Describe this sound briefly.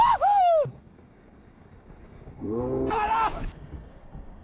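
Male riders' voices shouting during a mountain-bike descent: a long low call.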